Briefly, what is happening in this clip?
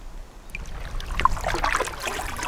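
Canoe paddling: a paddle dipping and pulling through the water.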